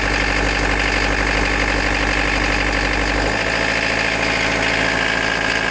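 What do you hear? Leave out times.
Toyota-based Nanni turbo diesel marine engine running while the throttle is worked.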